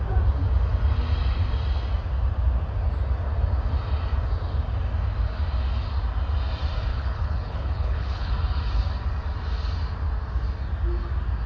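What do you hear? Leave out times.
Airbus A380's four jet engines at takeoff power, heard from a distance: a deep, steady rumble with a broad rushing noise on top, slowly growing quieter as the aircraft moves away.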